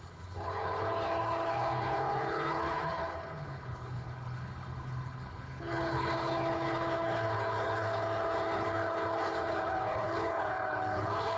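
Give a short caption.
Norfolk Southern GE C40-9W diesel locomotive blowing its air horn chord at a grade crossing.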